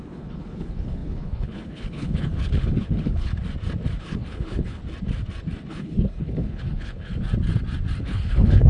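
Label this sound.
hand saw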